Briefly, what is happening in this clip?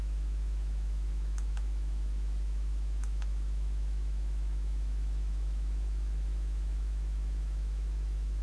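Steady low electrical mains hum with a buzzy edge, unchanging throughout.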